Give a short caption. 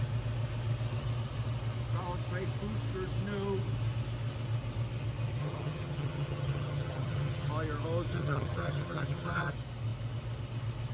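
A 1970 Ford Mustang Mach 1's 351 Cleveland V8, converted from a two-barrel to a four-barrel carburettor and freshly tuned up, idling steadily, heard close to the open engine bay.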